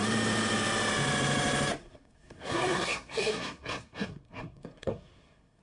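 Cordless drill/driver running steadily for about two and a half seconds while fastening the plywood bottom of a wooden cabinet, then cut off. A few short bursts follow, with its motor speeding up and slowing down.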